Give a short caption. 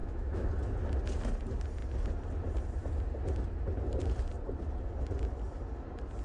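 A car's running and road noise, heard from inside the cabin: a steady, deep rumble.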